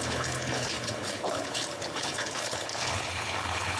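Tomato sauce simmering in a pan, bubbling and sizzling with irregular small pops, over a faint low steady hum.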